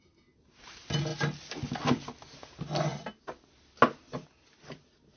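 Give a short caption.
Clattering and knocking of plastic and metal parts being picked up and set down on a wooden workbench.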